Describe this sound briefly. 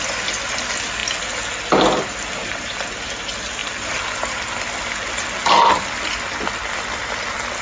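Chopped vegetables tipped into an enamel pot over a faint, steady sizzle of oil.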